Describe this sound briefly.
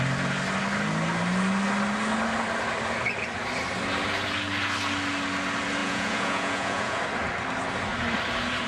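Nissan Skyline R31's straight-six engine held at high revs during a burnout, with the rear tyres spinning and squealing.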